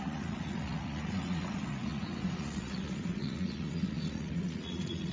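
A steady low hum runs throughout, with faint light rustling from hamsters moving and nibbling among wood pellets.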